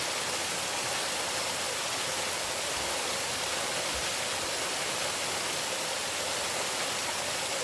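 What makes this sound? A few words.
background noise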